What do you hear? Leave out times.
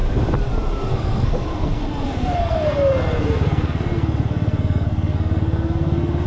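Electric motor of an Ather 450X scooter whining in top-speed mode, with the rear wheel spinning free.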